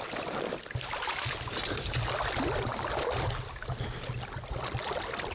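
Water splashing and sloshing as a hooked fish is played on a fly rod close to the bank, with the splashing loudest about halfway through.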